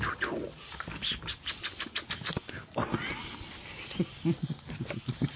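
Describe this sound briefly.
Chinese Crested Powder Puff puppies play-wrestling on a wooden deck.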